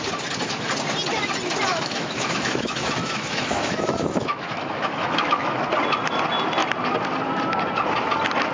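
A vehicle driving along a rough, unpaved road, heard from inside: steady engine and road noise with a continual rattling of the body.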